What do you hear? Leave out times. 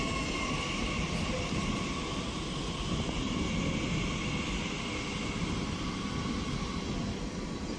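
An electric Transilien multiple unit, a Z 50000 Francilien, approaches and runs in close on the near track.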